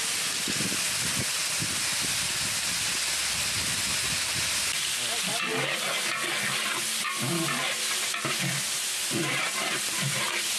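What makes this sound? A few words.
frying onions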